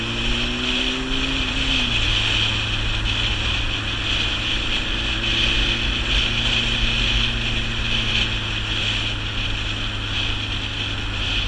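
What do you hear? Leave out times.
Sport motorcycle engine accelerating up through the gears.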